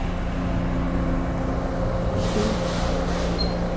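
An older TTC subway train heard from inside the car: a steady low rumble with a constant hum.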